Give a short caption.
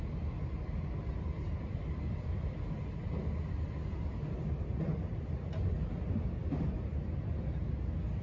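JR West 225 series 5000 subseries electric train running at speed, heard from inside a passenger car: a steady low rumble of wheels on rail with scattered faint clicks.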